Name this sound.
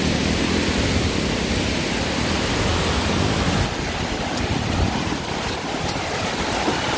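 floodwater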